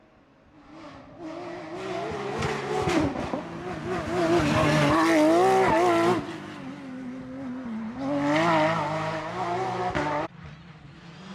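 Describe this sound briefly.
Rally cars passing one after another at full throttle, about four in turn, their engines revving up and dropping back through fast gear changes.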